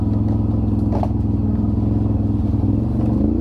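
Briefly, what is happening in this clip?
Quad bike (ATV) engine working at low speed over rough ground. The throttle is opened and closed again and again, so the engine note keeps rising and falling.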